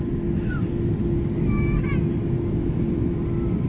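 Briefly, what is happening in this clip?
Steady low rumble of an Airbus A380-800's cabin with the engines running as the airliner moves on the ground, with a steady hum over it.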